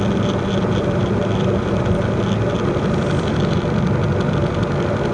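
Steady drone of a Cozy MKIV's pusher engine and propeller heard from inside the cockpit on final approach, with no change in pitch.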